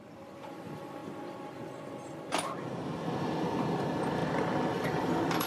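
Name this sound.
machine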